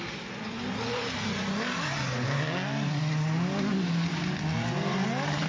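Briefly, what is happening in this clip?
Several 4-litre class autocross racing cars on a dirt track, their engines revving up and down through the gears at once.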